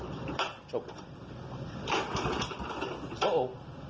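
Pull-start attempts on a Toro walk-behind mower's engine: three short, sharp pulls about a second and a half apart, each with a brief falling whir. The engine does not catch.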